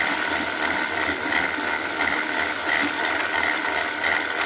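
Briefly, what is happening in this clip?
Riding noise picked up by a bicycle-mounted camera: a steady whirring hum from the moving bike, with cars' engines going by close behind.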